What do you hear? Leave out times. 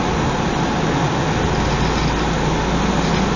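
Cabin of a MAN NG 363 Lion's City GL articulated city bus standing still, its six-cylinder diesel engine idling with a steady low hum.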